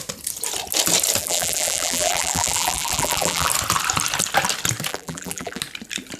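A drink pouring from a large plastic bottle into a clear plastic mug, splashing steadily, with the pitch rising as the mug fills. A few clicks come first.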